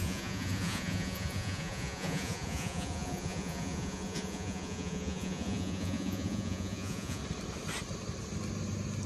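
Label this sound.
truck engine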